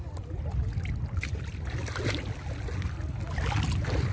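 Seawater sloshing and lapping around a person wading waist-deep, with scattered small splashes over a steady low rumble.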